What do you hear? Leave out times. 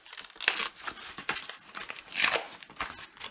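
Cardboard record mailer being torn open by hand: irregular tearing and crinkling of cardboard and packing tape in uneven bursts.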